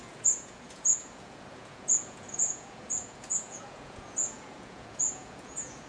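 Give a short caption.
Small birds chirping.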